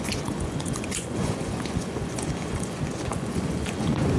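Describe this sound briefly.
Boiled crayfish shells cracking and snapping as gloved hands break them apart.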